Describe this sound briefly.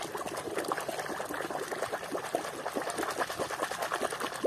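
A hand swishing and splashing vigorously in a basin of muddy water, washing a toy car.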